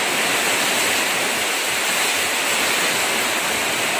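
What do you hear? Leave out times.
Heavy tropical rain pouring down, a loud, steady, dense hiss with no let-up.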